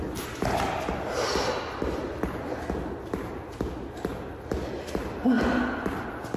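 Sneakers tapping and thudding on a rubber exercise mat in a steady rhythm of about two to three steps a second during mountain climbers, with hard breathing and a short grunt about five and a half seconds in.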